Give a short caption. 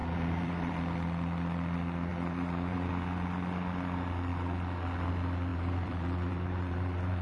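Farm tractor's engine running hard under full load, dragging a weight-transfer sled down the pulling track, a steady loud drone that holds its pitch with only small wavers.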